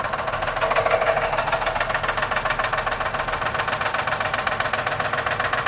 lisbon, travessa do salitre
hotel lisboa plaza, room 612, window open